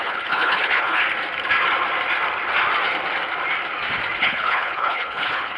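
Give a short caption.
Dragon Fire, an Arrow Dynamics steel looping coaster, its train being hauled up the chain lift hill: a steady mechanical clatter of the lift chain with rapid ratcheting clicks of the anti-rollback dogs.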